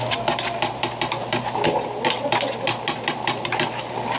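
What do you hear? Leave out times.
Fish cakes frying in hot oil with a steady sizzle.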